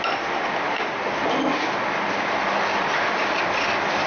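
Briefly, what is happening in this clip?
Steady background noise with a handful of sharp clicks and knocks.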